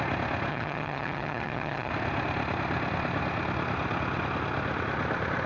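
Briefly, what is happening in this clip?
Small core drilling rig running steadily as it drills with a wing bit, its engine and drive giving an even, unchanging mechanical noise.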